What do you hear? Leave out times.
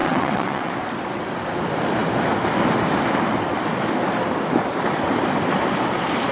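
Waves breaking and washing over a boulder-and-pebble shore.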